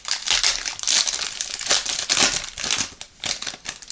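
Foil wrapper of a hockey trading-card pack being torn open and crinkled by hand, an irregular string of sharp crackles.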